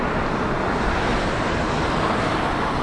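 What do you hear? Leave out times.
Jet airliner noise.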